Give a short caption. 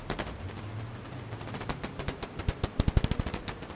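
Black house bat (Alashanian pipistrelle, Hypsugo alaschanicus) echolocation calls made audible as rapid trains of dry clicks.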